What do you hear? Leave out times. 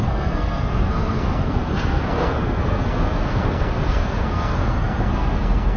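A city tram and street traffic running alongside the footpath.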